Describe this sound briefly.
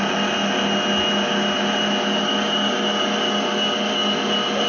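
Electric stand mixer with a wire balloon whisk running steadily on its lowest speed, a loud steady motor whine, as it beats milk into whipped eggs and sugar.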